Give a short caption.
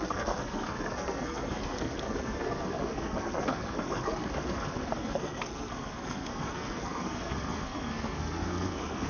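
Shallow rocky stream flowing and splashing over stones: a steady rush of running water.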